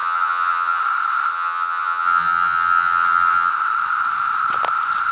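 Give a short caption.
A chorus of 17-year periodical cicadas (Magicicada) droning loud and steady, one continuous even pitch.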